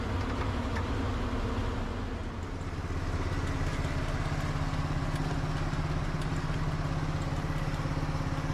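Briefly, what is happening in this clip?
Fire truck's diesel engine running steadily.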